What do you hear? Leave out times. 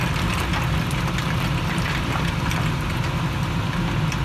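Heavy rain falling steadily, with scattered sharp ticks of drops striking close by.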